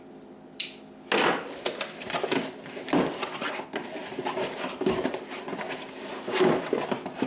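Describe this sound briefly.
Cardboard box and its packing being handled and opened to take out a new subwoofer: scattered knocks, taps, scrapes and rustles on a countertop.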